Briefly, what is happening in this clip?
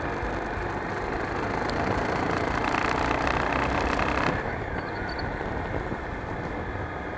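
Motorbike engine running with wind and road noise, picked up by the handlebar-mounted camera's built-in microphone during a ride. The sound is steady.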